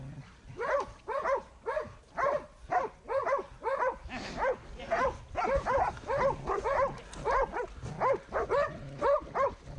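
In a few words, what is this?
dog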